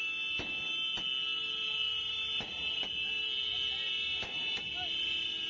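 Multi-shot aerial firework cake firing shells one after another, a sharp pop roughly every two-thirds of a second, over a steady high whistle.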